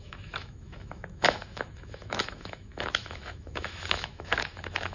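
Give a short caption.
Crinkly blind-bag packaging being handled, crumpled and torn by hand in a long run of irregular rustles and sharp little crackles.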